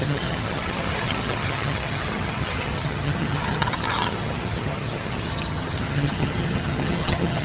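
Wind buffeting the microphone in low, uneven gusts, with faint scraping of hands digging in wet sand.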